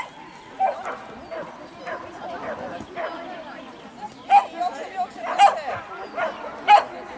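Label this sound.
dog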